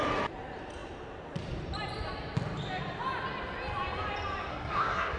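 Ambience of an indoor volleyball match in a large gym: players and crowd voices echoing in the hall, with a few sharp thuds.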